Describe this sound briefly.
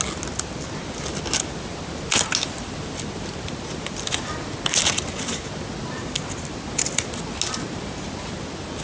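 Small scissors snipping fabric.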